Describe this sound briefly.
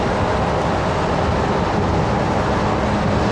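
Steady low rumble of distant city traffic mixed with wind noise on the microphone, with no firework bangs heard yet.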